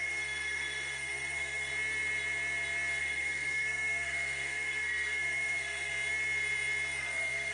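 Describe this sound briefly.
Industrial sewing machine's electric motor running with a steady high whine.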